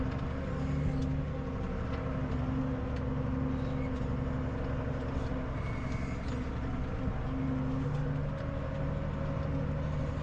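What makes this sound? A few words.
tractor engine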